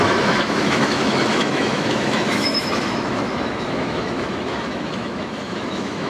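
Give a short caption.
Vintage 1930s Lisbon tramcar running along the street.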